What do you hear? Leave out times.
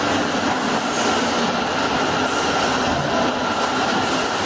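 Automatic motor-oil filling, capping and casing line running: conveyors and machinery make a loud, steady din with continuous fine clatter and a steady whine.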